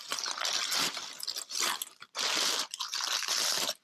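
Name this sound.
plastic bag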